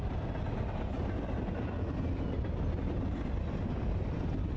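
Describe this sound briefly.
Double-stack intermodal freight train of container well cars passing close by: a steady, loud noise of steel wheels running on the rails.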